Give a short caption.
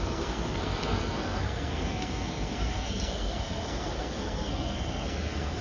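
Steady outdoor background noise: an even hiss over a low, wavering rumble.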